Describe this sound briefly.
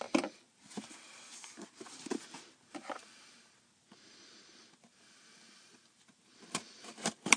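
Small cardboard shipping box handled and turned over: scattered taps, scrapes and rustles.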